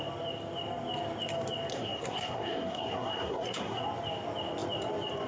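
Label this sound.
insect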